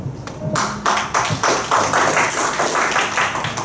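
An audience clapping in applause, beginning about a second in and carrying on steadily.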